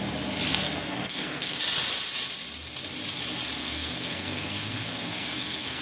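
Roasted coffee beans pouring from a plastic tub into a coffee grinder's hopper: a continuous hissing rattle of beans that starts about one and a half seconds in, after a couple of brief rattles.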